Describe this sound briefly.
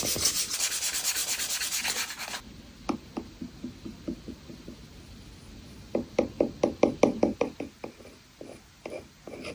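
Hand rubbing and rasping strokes in leatherwork.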